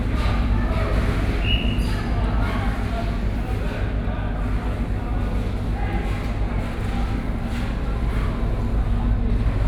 In the fishing port, The weather is very hot
6 September 2014, 15:20